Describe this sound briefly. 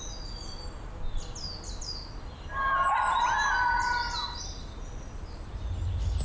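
Wild birds calling: many short, high, descending chirps.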